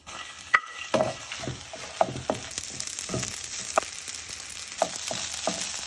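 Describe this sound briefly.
Diced vegetables and rice frying in oil in a nonstick pan, sizzling steadily, with many sharp clicks and scrapes from a wooden spoon stirring and knocking against the pan.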